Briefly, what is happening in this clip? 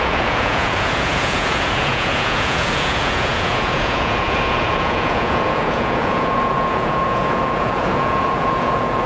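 Shinkansen train noise: a steady rumble and rush with a constant high tone.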